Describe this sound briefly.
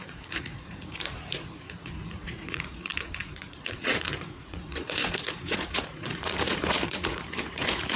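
Thin plastic packaging bag crinkling and crackling as fingers pull it open.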